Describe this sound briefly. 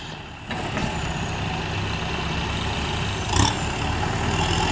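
Kubota M6040SU tractor's four-cylinder diesel engine running as it pushes dirt with its front blade.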